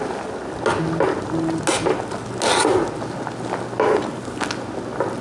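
Tongs stirring ribbon pasta in a stainless steel pot of boiling water, knocking against the pot every second or so over the steady bubbling of the water.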